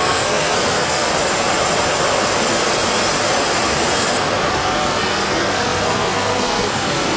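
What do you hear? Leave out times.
Steady hum and rush of a vertical hydraulic press's pump unit running.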